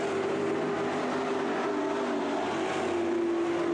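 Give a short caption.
A field of WISSOTA Super Stock dirt-track race cars running under power, their V8 engines a continuous loud drone whose pitch wavers up and down as the cars work around the oval.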